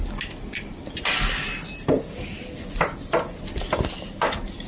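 Metal tool scraping old plumber's putty off a metal sink strainer flange: a string of short, irregular scrapes and clicks of metal on metal.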